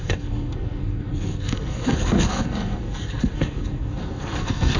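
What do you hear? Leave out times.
Cardboard box flaps rubbing and scraping as a carton of plastic supplement tubs is opened by hand.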